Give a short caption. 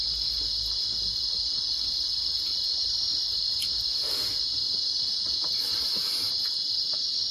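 Steady, unbroken chorus of crickets, with faint clicks and smacks from eating rice and meat by hand.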